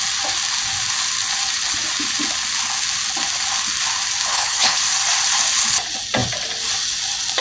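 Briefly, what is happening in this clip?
Onion and tomato masala sizzling in oil on a tawa over a gas flame, with light scraping and stirring ticks now and then.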